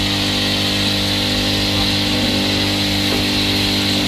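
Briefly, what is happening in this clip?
Electric multi-purpose vegetable chopper running with a steady hum, its blades chopping leafy vines as they are fed into the hopper.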